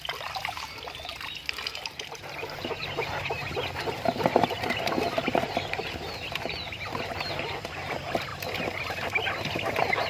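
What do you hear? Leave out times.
Water trickling and dripping, in spells with many small drips, as a plastic basket of azolla is lifted out of a pond.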